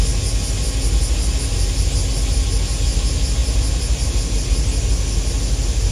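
Wind buffeting the microphone in low, uneven rumbles, with a faint steady hum underneath that fades out near the end.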